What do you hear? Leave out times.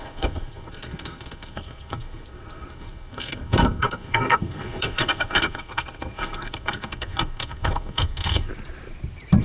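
Hand ratchet wrench clicking as a seat bolt is turned out.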